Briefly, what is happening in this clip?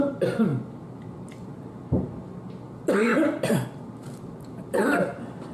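A woman coughing in clusters, mostly two at a time, about seven coughs in all, because food went down the wrong way while she was eating.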